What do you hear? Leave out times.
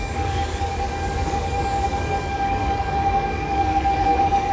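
Trenord regional train pushed by an E.464 electric locomotive rolling slowly past, with a low rumble of wheels on rail. Over it is a steady high electric whine from the locomotive, which grows louder as the locomotive draws level.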